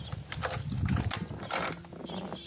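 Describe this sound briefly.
Steady high-pitched insect drone.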